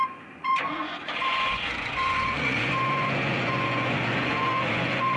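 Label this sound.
backup alarm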